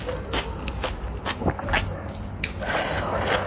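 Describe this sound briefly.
Close-miked eating sounds: a person chewing, with wet mouth clicks, as she eats rice and fried fish by hand. Many short sharp clicks come through, with fingers picking and squishing at the food.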